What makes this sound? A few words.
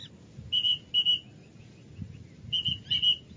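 whistle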